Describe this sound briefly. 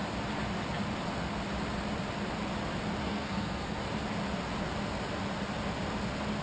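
Steady in-flight noise inside a private jet's cockpit: an even rush of airflow with a low, steady hum underneath.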